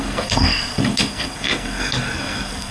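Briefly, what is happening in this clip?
Adjustable spanner clicking and rubbing against the metal of an N-type compression connector as the compression fitting is tightened onto the coax: a scatter of light, sharp clicks.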